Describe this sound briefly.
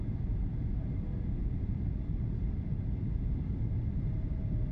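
Airliner cabin noise on final approach: a steady low roar of the engines and air rushing past the fuselage, with a faint high steady whine.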